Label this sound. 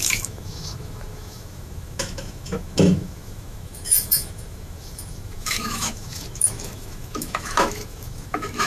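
pouring water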